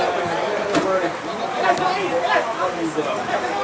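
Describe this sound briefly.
Indistinct chatter of several overlapping voices, players and onlookers calling across an open field.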